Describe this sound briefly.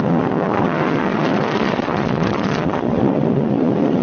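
Strong mountain wind buffeting a phone's microphone, a loud, steady rushing roar.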